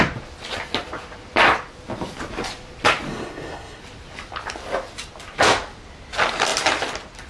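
Plastic parts bag and paper inserts from an RC car box being handled: a handful of short crinkling rustles and light knocks, the loudest about three-quarters of the way through.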